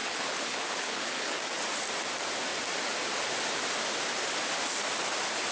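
Steady, even hiss of outdoor forest ambience, with a few brief faint crackles about four and a half seconds in.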